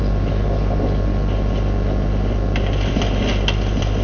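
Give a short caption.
Steady low electrical hum with hiss over it.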